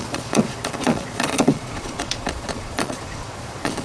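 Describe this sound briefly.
Phillips screwdriver driving a screw by hand into a threaded hole in a plastic kayak hull.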